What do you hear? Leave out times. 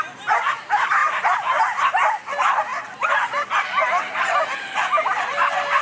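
Several dogs barking and yelping without pause, with high, short, overlapping calls.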